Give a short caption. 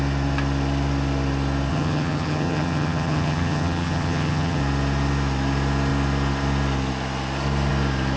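John Deere 755 compact tractor's engine running steadily at working throttle, its pitch dipping briefly a few times as it takes load.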